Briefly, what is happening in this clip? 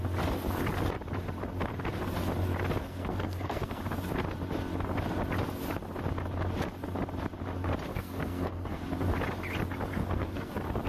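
Small motorboat engine running steadily while the cedar strip hull pounds through choppy waves, with water slapping and spray hitting the bow. Strong wind buffets the microphone throughout.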